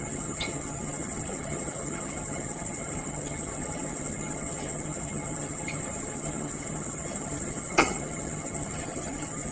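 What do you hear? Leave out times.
Insect chirping.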